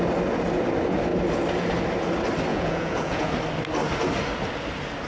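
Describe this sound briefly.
RVZ-6 two-car tram train running past and away.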